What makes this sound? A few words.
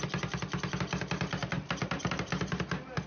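spatula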